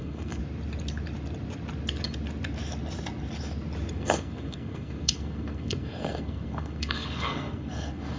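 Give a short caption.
A person eating spoonfuls of bathup noodle soup, chewing close to the microphone, with scattered short clicks and smacks over a steady low hum.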